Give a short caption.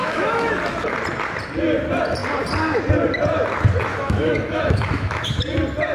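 Live game sound in a large gym: a basketball bouncing repeatedly on a hardwood court, with players' voices calling out over it.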